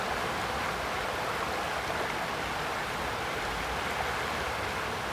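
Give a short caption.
River water rushing in shallow riffles over a flooded bank and around the trunks of trees standing in the current: a steady, even rush of water.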